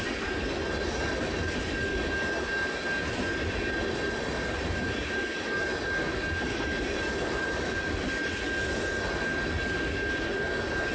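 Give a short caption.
CN freight train rolling past: a steady rumble of wheels on rail with a few sharp clicks at rail joints, and a thin steady high squeal from the wheels running over it.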